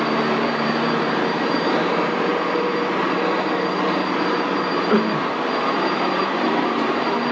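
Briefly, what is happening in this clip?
Sanitaire SC679J commercial upright vacuum cleaner with a Vibra-Groomer II brush roll, running steadily as it is pushed over carpet, its motor giving a constant whine.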